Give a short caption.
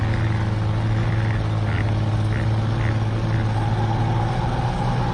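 Loud truck engine running with a deep, steady drone.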